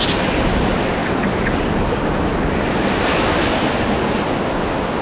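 Steady soft rushing noise of outdoor ambience, even and unbroken, with a short burst of fast high ticking at the very start.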